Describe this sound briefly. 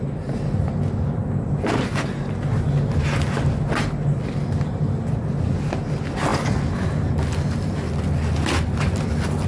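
Cardboard box being crushed flat on concrete, cracking and creasing under body weight and hands.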